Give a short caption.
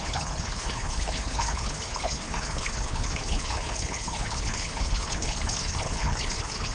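Water trickling and splashing steadily over the stacked rocks of a small garden-pond waterfall into the pond.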